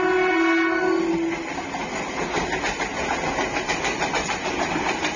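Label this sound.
electric train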